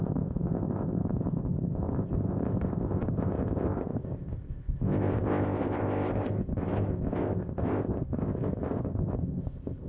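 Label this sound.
dog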